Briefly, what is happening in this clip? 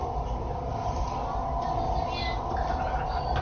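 Cabin noise inside a CRH high-speed train passenger car: a steady low rumble from the running train, with a constant hum over it and a few faint clicks.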